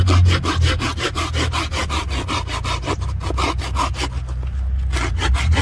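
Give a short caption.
Bahco Laplander folding saw cutting through a branch about two inches thick, in rapid, even back-and-forth strokes; its teeth cut on both push and pull.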